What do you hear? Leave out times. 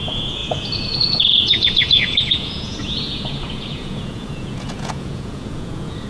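Wild birds singing, with two bursts of rapid chirping trills.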